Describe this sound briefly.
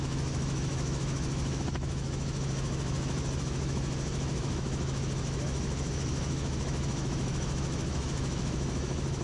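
Helicopter in cruise flight heard from inside the cabin: a steady engine and rotor drone with a strong low hum and a thin high whine above it.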